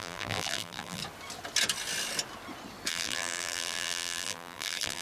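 Rotary telephone dial in a public phone box being dialled: a sharp clunk about half a second in, then the dial whirring back three times, one short and two longer, with small clicks between.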